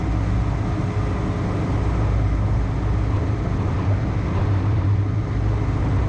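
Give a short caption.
John Deere 7710 tractor's six-cylinder diesel engine running steadily under load while pulling a hay mower through the field, a constant low drone.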